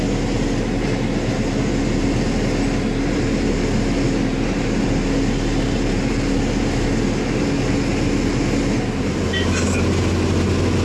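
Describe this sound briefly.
Ashok Leyland BS VI engine of a coach running steadily under road noise, heard from the driver's cabin.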